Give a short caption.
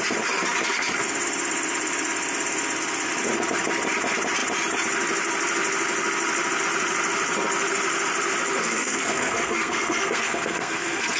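Small custom CoreXY 3D printer printing PLA at very high speed, up to 1000 mm/s with 40,000 mm/s² acceleration: its stepper motors buzz and whine as the toolhead darts and changes direction.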